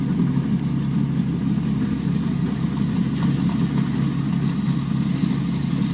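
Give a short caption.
Rice combine harvester's diesel engine running at a steady drone as it cuts through the paddy.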